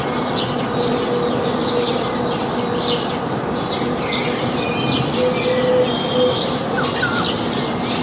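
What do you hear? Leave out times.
Small birds chirping and calling over and over, with a steady faint background hum.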